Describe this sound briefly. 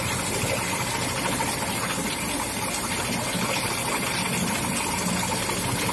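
Stone atta chakki (stone-plate flour mill) running steadily, grinding grain into flour.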